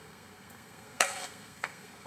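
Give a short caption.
Steel spoon and fork clinking and scraping against a plate while scooping up noodles: about nine sharp, irregular clinks, over a low steady hum.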